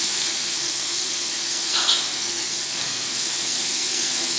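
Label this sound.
hiss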